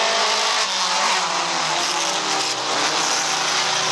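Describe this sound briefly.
Several mini stock race car engines running around a dirt oval, many overlapping engine notes rising and falling in pitch as the cars go through the turns.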